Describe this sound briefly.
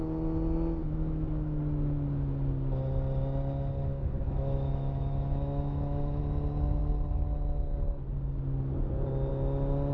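Sport motorcycle's engine heard from onboard while riding, its pitch climbing and falling with the throttle through the bends and dropping sharply a few times, as at gear changes. Heavy wind rumble on the microphone runs underneath.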